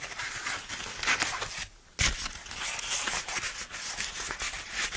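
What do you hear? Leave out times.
Hands rubbing and crinkling the stiff plastic leaves of an artificial plant close to the microphone: a continuous rustling full of small crackles.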